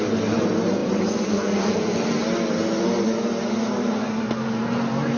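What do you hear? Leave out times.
Several wingless sprint car engines running hard together on a dirt oval, pitch rising and falling as the cars go through the turns.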